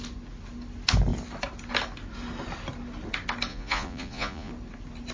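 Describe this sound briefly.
Scattered clicks and knocks from hands handling a keyboard's USB cable and plug.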